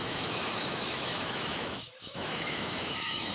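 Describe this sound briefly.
Angle grinder with a thin cut-off disc cutting through stainless steel tube: loud, dense grinding noise in long stretches.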